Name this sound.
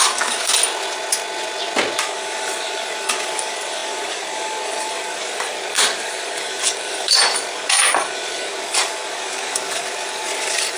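machine drone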